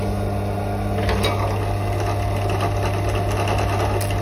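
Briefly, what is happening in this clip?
Benchtop drill press running steadily as shotgun shells are pressed up to the spinning tool in its chuck, the roll-crimping of the shell mouths; a rougher tone comes and goes with each of several presses, with small clicks as shells are handled.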